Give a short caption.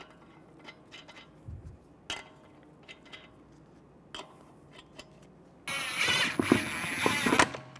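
Lug nuts being threaded onto the wheel studs by hand with faint light clicks.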